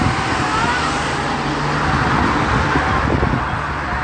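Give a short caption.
Steady outdoor road traffic noise.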